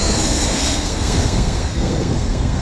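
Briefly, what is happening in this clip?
Jet engines of an Airbus A319-132 (IAE V2500 turbofans) on final approach.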